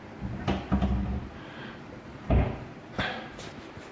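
Overhead kitchen cupboard doors pushed and knocked shut by hand: a few sharp knocks, the loudest about two and a half seconds in.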